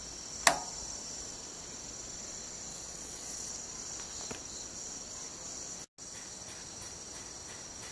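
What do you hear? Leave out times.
Steady, high-pitched chorus of crickets and other insects in long grass.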